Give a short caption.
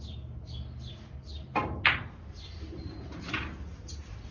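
Snooker shot.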